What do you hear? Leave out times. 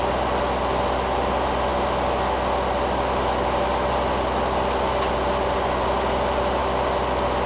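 Sawmill's power engine running steadily with a constant drone.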